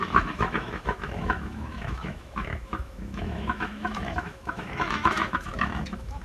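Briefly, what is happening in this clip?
Pigs grunting in several short bouts of rapid grunts.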